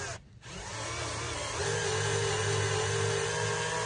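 Cordless drill-driver driving a screw into the boat's floor. The motor winds up, stops for a moment about half a second in, then winds up again and runs with a steady whine.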